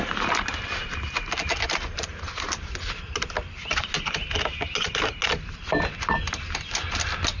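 Irregular metallic clicks and rattles of a chainsaw's chain, bar and side plate being handled and worked loose, with the chain jammed by packed sawdust.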